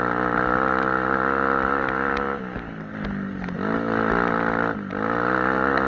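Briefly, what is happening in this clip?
Engine of an off-road racing machine heard from on board, revving up through the gears and backing off again and again. The pitch climbs.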